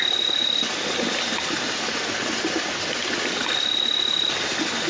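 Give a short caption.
Night-time forest-stream ambience.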